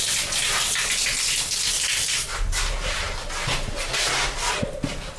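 Water running from a small wall-mounted tap and splashing, thinning out about two-thirds of the way through, with a couple of faint knocks near the end.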